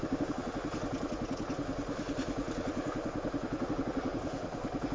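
Kawasaki KLR650's single-cylinder four-stroke engine running at a steady low speed as the bike rolls slowly along a dirt trail: an even, fast beat of firing pulses with no change in revs.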